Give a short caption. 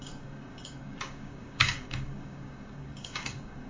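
Computer keyboard keys being pressed, about eight short scattered clicks, over a faint steady low hum.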